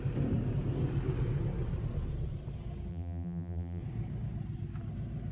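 Steady low rumble of a moving road vehicle, easing a little about halfway through.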